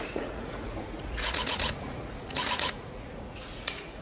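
Camera shutter firing in two rapid bursts, each about half a second long, with the clicks coming in quick even succession.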